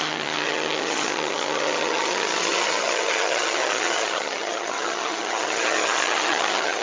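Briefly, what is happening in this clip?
A pack of IMCA Northern SportMod dirt-track race cars running laps together, their engines revving up and easing off in turns as they circle the oval and pass close by.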